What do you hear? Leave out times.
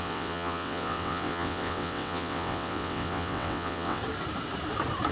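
Steady running noise of a 15-inch gauge Bure Valley Railway steam train heard from aboard: a dense rumble of wheels on rail under a loud hiss.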